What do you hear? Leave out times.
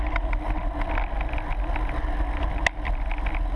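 Steady riding noise of a mountain bike on a grassy dirt track.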